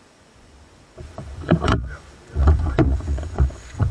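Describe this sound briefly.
Gusts of wind buffeting the camera's microphone in uneven bursts of low rumble, with a few sharp knocks and clicks of handling noise.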